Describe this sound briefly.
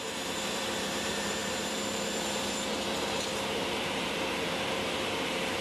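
Table saw with a 10-inch AlumiCut non-ferrous blade ripping a strip of 6061 aluminum plate.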